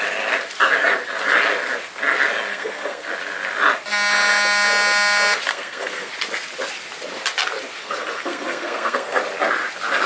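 Several puppies tussling over a towel, with short uneven bursts of puppy growls and whines. About four seconds in, a steady flat buzzing tone, the loudest sound here, runs for about a second and a half and stops.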